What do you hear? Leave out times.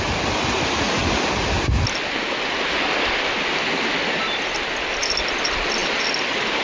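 Small waves lapping at the shore, with wind in the background.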